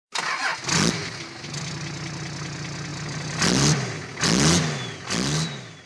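An engine starting: a brief crank that catches about a second in, a steady idle, then three short revs, each rising and falling in pitch, before the sound cuts off suddenly.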